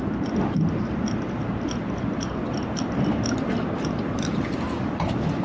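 Spinning fishing reel being wound to retrieve a lure: a steady run of light clicking ticks, with two sharp clicks a moment apart about four and a half seconds in.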